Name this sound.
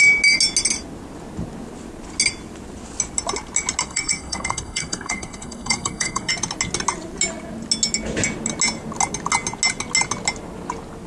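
spoon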